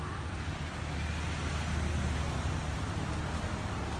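Steady low rumble with a broad hiss: background vehicle noise.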